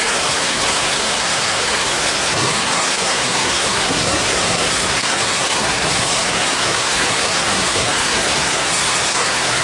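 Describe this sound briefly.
Steady rain falling, an even hiss of many drops.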